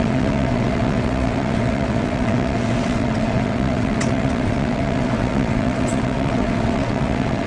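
Steady low electrical hum in a small room, with a couple of faint clicks of a fork against a plate, one about three and a half seconds in and one about five and a half seconds in.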